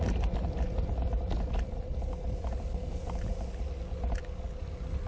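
Wind buffeting an action camera's microphone during a bicycle ride on a concrete street: a heavy low rumble with a steady hum, scattered small clicks and rattles from the bike and tyres.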